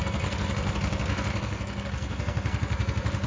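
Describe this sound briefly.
Small motorboat's engine running steadily at cruising speed, heard close up from on board, with the rush of the boat's wake through the water.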